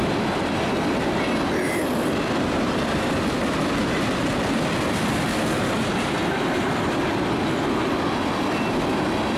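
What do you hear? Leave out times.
Freight train of tank cars rolling past close by: a steady rumble of steel wheels on the rails.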